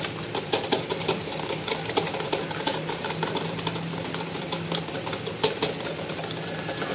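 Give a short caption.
Wire balloon whisk beating batter in a glass bowl: a fast, uneven run of ticks and clinks as the wires strike the glass.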